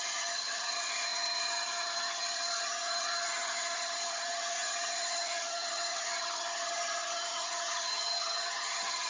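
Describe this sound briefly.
Handheld electric paint spray gun running steadily, a constant motor whine with the hiss of paint being sprayed, without a break.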